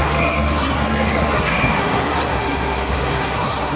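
Water showering from the rose of a plastic watering can onto a freshly planted tub, a steady hiss that slowly fades, as the new plants are watered in.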